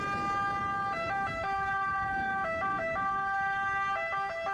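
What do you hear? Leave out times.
Emergency-vehicle sirens sounding continuously, several steady tones at once with brief regular dips in pitch, over the rumble of vehicle engines.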